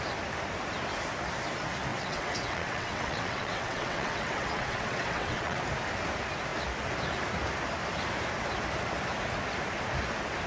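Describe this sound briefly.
Heavy rain pouring steadily on the lambing shed's roof, an even hiss, with faint crunching of sheep pulling and chewing hay.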